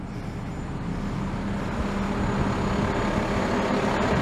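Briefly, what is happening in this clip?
Front-loader garbage truck's diesel engine running as it pulls away and drives past.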